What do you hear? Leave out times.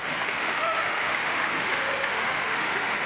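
Large audience applauding: a dense, steady round of clapping.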